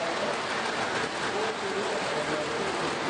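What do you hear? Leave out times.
Several O-scale model trains running at once on steel track: a steady, dense rolling noise of wheels and motors with no breaks.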